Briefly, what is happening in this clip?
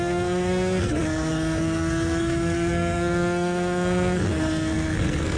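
Kawasaki Ninja RR 150 two-stroke engine under hard acceleration.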